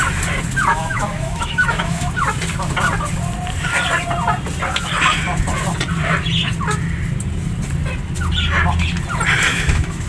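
Chickens clucking, a scattered run of short calls, over a steady low hum.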